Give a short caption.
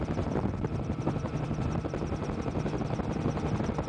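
Helicopter engine and rotor noise heard from inside the cabin in flight: a steady drone with several held tones.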